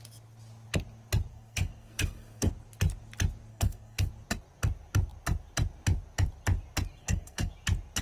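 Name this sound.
carving axe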